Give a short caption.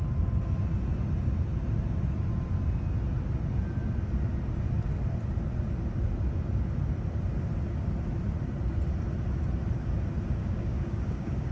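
Cabin noise inside a Boeing 787-10 airliner on its approach to land: a steady low rumble of the engines and rushing air.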